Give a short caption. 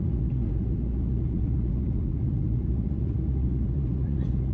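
Steady low rumble of a Boeing 777-200 airliner's engines and airflow heard inside the cabin by the wing, on final approach with the flaps extended.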